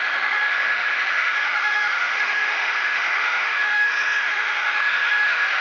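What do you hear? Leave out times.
Model diesel locomotives running close past on the layout track: a steady whine of their electric motors and gearing mixed with the rolling clatter of wheels on rail, slowly getting louder as the units near.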